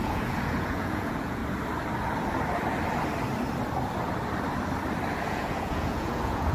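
Road traffic passing on the street: a steady rush of tyre and engine noise that fades out near the end, over low wind rumble on the microphone.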